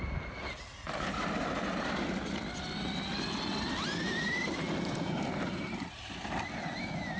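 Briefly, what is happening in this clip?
Cen Reeper 1/7-scale RC monster truck driving on dirt: its high-pitched electric motor whine rises and falls with the throttle over the rush of tyres on loose dirt.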